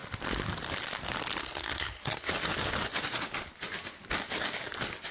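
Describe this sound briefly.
Plastic candy bag crinkled and shaken fast, close to the microphone.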